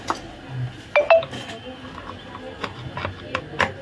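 Sharp metallic clicks as hands work the wires and terminals of an electric room heater's thermostat: two loud clicks close together about a second in, each with a brief ring, then a scatter of lighter clicks and taps near the end.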